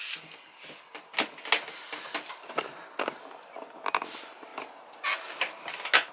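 Scattered clicks and knocks from hands handling an aluminium vanity case, touching the handle and working its metal latches.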